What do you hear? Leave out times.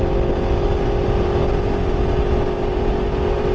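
Aprilia RSV4's V4 engine through an SC-Project full exhaust system, heard from the rider's seat.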